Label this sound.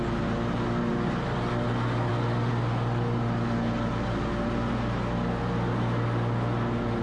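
engine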